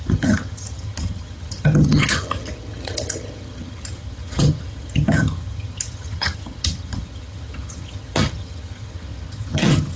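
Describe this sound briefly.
Slime being stirred and folded with a silicone spatula in a glass bowl: faint sticky clicks and wet squelches at irregular intervals, a few louder ones along the way.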